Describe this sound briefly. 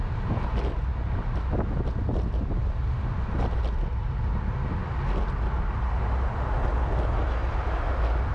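City street traffic heard from a moving bicycle.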